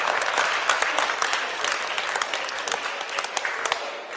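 Audience applause, many people clapping, fading away near the end.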